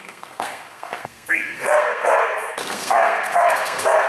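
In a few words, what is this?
dog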